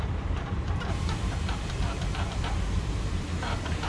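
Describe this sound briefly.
Trials bicycle knocking against boulders as it hops and lands.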